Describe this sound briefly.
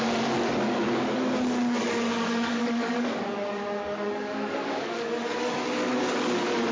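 Several race cars passing at racing speed, their engine notes overlapping and rising and falling in pitch as they accelerate and come off the throttle.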